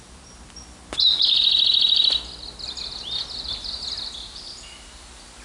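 A songbird singing: a loud, rapid, high trill about a second in, lasting about a second, followed by fainter, shorter chirps.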